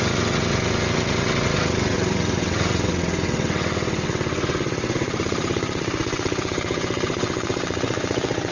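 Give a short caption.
Portable diesel generator engine running with a hard, rapid clatter after its injection pump has been bled of air.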